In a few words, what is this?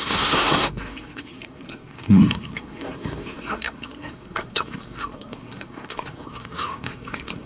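eating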